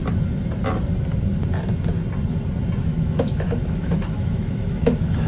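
Scattered light plastic clicks and ticks as a bidet seat is slid onto its mounting plate, over a steady low hum.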